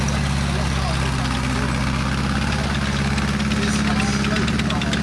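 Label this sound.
tank engine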